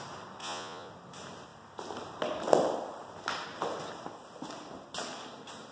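Footsteps on a bare concrete floor in an empty drywalled room, one step roughly every second or less, with one louder knock a little before the middle.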